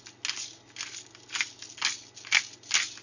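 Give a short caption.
Black pepper grinder being twisted by hand, cracking whole peppercorns.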